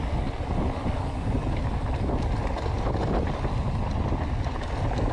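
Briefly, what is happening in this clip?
Wind buffeting the camera microphone while riding a Commencal hardtail mountain bike fast down a dirt trail, with a constant low rumble and the rattle and jolts of the bike over the rough ground.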